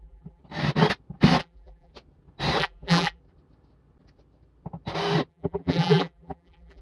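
Red cordless drill driving screws into pine framing boards in short bursts, heard as three quick pairs of runs with silent gaps between.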